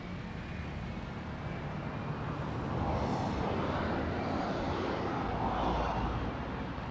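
A motor vehicle passing on the street: a rumbling noise that swells about two and a half seconds in and fades near the end, over steady traffic background.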